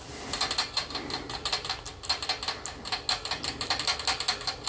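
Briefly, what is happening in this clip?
Pet rat drinking from the metal sipper tube of a cage water bottle: fast, light clicking of tongue and teeth on the spout, in long runs with a few short breaks.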